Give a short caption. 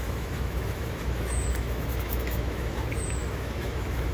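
Steady low rumble on a phone microphone during a walk on a dirt trail.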